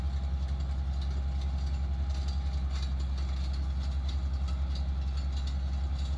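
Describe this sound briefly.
Large crawler bulldozer's diesel engine running steadily as the machine works, a deep, even drone, with a faint thin whine coming and going over it.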